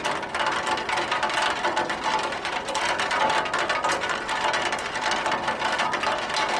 Ленинский пр-т., Москва, Россия - In the yard
In the yard. You can hear water running down the drainpipe and then dripping onto the metal roof of the visor. Snow melts, drops, warm winter. Evening.
Центральный федеральный округ, Россия, 30 January 2020